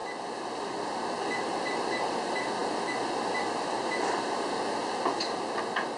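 Oven control panel beeping with short, evenly spaced high beeps, about three a second, as the down-arrow key steps the Frigidaire oven's set temperature down to 350°F. Near the end come a few sharp clicks. A steady background hiss underlies it all.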